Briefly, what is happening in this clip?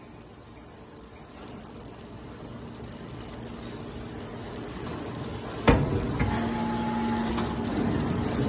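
MQ160 hydraulic scrap-metal baler at work, growing steadily louder.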